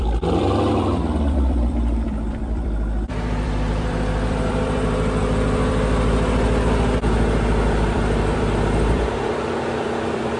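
Supercharged 6.2-litre V8 of a Jeep Grand Cherokee Trackhawk with a Borla ATAK cat-back exhaust, running at low speed as it pulls in. The revs rise briefly about half a second in and fall away, then it settles into a steady burble, and the deep low end drops out near the end.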